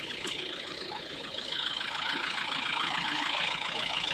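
A vehicle engine idling close by, under a steady hiss that grows a little louder about one and a half seconds in, with faint voices in the background.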